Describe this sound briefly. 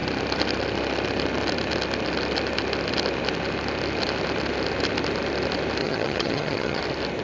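Buell 1125R sport bike's 1125 cc V-twin engine running under way, mixed with heavy wind rush on the microphone.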